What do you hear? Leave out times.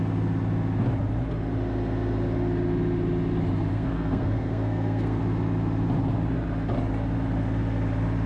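2016 Bobcat S450 skid steer loader's 49 hp Tier 4 diesel engine running steadily at working speed as the machine drives and works its bucket.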